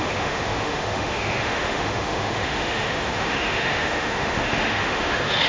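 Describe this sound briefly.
Wind roaring steadily through the forest branches.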